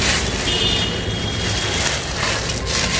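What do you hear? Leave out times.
Thin plastic bag crinkling and rustling while mustard greens are shaken out of it onto a steel plate.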